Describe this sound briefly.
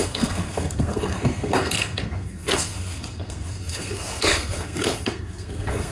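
Handling noise of a phone being moved about in the hand.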